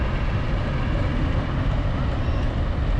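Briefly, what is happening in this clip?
Outdoor ambience dominated by a steady low rumble of road traffic, with some faint passing sounds rising and falling in pitch.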